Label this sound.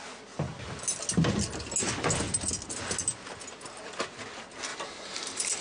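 keys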